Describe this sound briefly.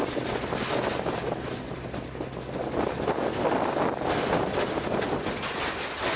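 Engine of a passenger truck running steadily on a rough dirt mountain road, with wind buffeting the microphone.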